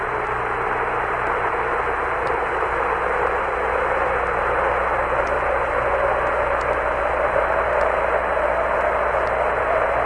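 Steady hiss of the Apollo air-to-ground radio link between transmissions, thin like a voice channel, with a faint tone slowly rising in pitch underneath.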